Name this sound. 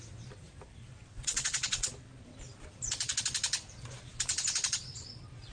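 tiger shrike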